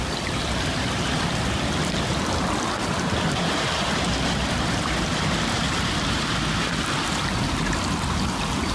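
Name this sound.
river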